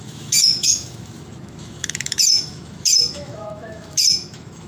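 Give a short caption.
Lovebirds calling: about a dozen short, sharp, high-pitched chirps spaced irregularly.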